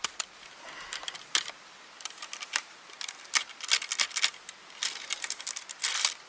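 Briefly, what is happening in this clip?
Ramrod clicking and tapping against the muzzle and bore of a .50 caliber flintlock rifle as a patched ball is rammed down.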